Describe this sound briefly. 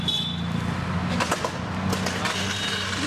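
Roadside traffic background: a steady low engine hum.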